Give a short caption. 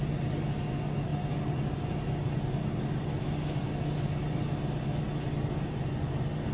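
A steady low mechanical hum, with a few faint ticks over it.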